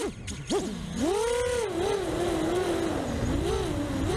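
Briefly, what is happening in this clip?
Immersion RC Vortex 285 racing quadcopter's four brushless motors and propellers whining in acro flight, heard from the onboard camera.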